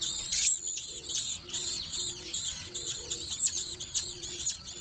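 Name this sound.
bird chicks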